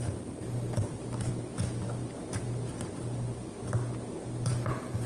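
Cat purring faintly in a low, pulsing rhythm that swells and drops about twice a second as it breathes in and out. Several sharp soft clicks are scattered through it, two close together near the end.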